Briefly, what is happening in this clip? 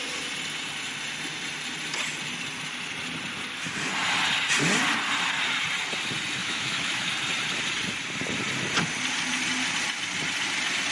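1989 Sea Ray bow rider's carbureted inboard engine running with the engine hatch open.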